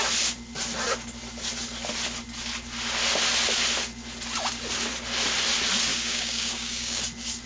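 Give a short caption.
Rustling and handling noise from a soft carry bag being opened and a recurve bow being drawn out, irregular scuffs with a few light knocks. A steady low hum runs underneath.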